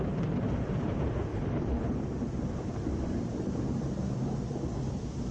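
Thunder: a sudden crack at the start, then a long, loud, low rolling rumble.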